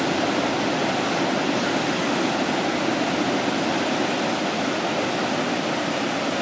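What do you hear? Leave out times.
Pacific surf breaking on a sandy beach: a steady, unbroken rush of waves and foam, with no single crash standing out.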